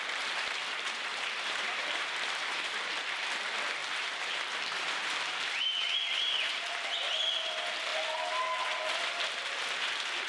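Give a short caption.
Audience applauding steadily.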